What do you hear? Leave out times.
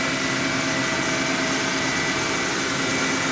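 Fire truck engine running steadily at a constant speed, a hum of several fixed tones over a loud rushing noise.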